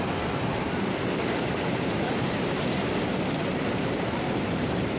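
Steady rushing noise of wind and ocean water under the pier, with no distinct events.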